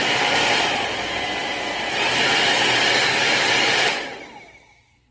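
UNIX UN-A1610 ion hair dryer switched on at its slide switch, its fan and motor running with a steady rushing blow that eases off for about a second and then comes back up. Near the end it is switched off and the fan spins down with a falling whine.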